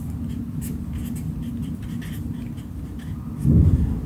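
Pen writing on paper: faint, short scratching strokes as a formula is written out by hand, over a low steady hum, with a brief low sound near the end.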